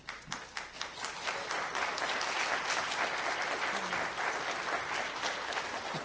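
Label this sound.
applause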